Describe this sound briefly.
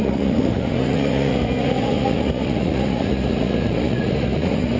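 ATV (quad) engine running under load on a dirt trail.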